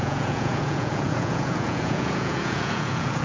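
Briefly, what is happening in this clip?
Small motorbike engine running steadily at low speed, with the hum of dense scooter and motorbike traffic around it.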